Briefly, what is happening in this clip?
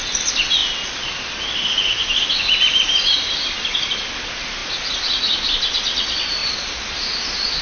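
Several birds chirping and calling in short, quick phrases and trills, one after another, over a faint steady background hiss.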